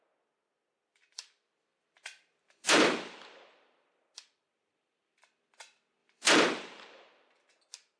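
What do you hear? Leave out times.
Gunshots at a range.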